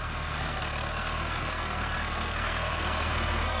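Massey Ferguson 385 tractor's four-cylinder diesel engine running steadily while it pulls a zero-till seed drill, growing gradually louder as it approaches.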